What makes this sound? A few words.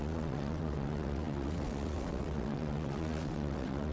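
boat engine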